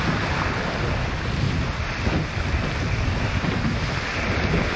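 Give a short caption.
Steady wind noise on the microphone over the rush and splash of water along the hulls of an F18 catamaran sailing fast.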